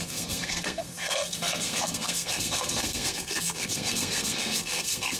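Flathead screwdriver screwing a carbon-brush holder cap into the motor housing of a Makita HR5001C rotary hammer: a fast run of faint rubbing, scraping strokes as the cap turns, with a sharp click about half a second in and another near the end.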